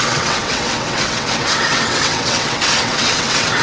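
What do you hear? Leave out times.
Steady low hum with an even hiss from a running motor or fan, with a few light knocks from the phone being handled.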